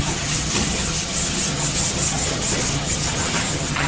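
Whiteboard eraser wiping marker off a whiteboard in quick, repeated rubbing strokes.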